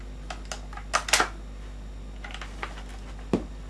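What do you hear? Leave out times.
WE SMG-8 gas blowback airsoft submachine gun firing, its bolt cycling with each shot: short bursts and many single sharp shots.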